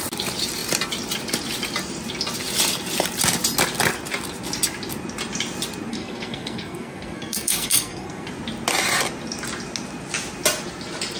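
Hot oil sizzling steadily around onion rings in a deep fryer basket. Scattered clinks and knocks of cookware are heard over it.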